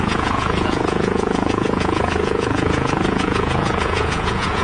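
Helicopter on the ground with its rotor turning at speed: engine running steadily under a fast, even chop of the rotor blades.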